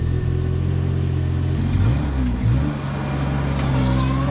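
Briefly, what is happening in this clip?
Engine of a Skyjack SJ6832RT rough-terrain scissor lift running just after starting.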